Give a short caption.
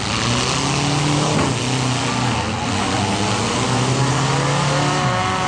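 Several compact demolition-derby cars' engines running and revving at once, their pitch rising and falling again and again as the cars accelerate and back off.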